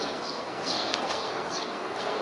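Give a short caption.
Small birds chirping again and again over a steady hum of city street noise, with a couple of brief sharp ticks.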